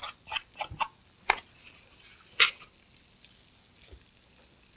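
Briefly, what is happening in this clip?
Small kitchen clicks and scrapes as dressing is spooned out of a small ceramic bowl over roasted broccoli in a metal baking pan and tossed with a silicone spatula.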